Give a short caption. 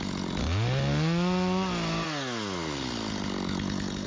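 Two-stroke chainsaw idling steadily.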